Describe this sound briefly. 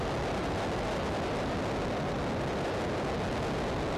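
Thatcher CX5 light aircraft on a low landing approach: loud, steady rush of engine and wind noise picked up by an action camera mounted outside under the wing, with no change in pitch.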